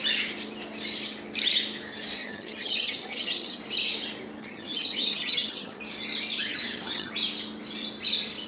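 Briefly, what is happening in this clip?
A crowd of caged pet birds, budgerigars among them, chirping and squawking without a break, over a steady low hum.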